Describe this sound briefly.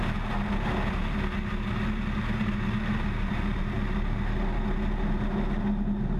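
Cessna light aircraft's piston engine and propeller droning steadily, with air rushing past the outside-mounted camera as the plane spins.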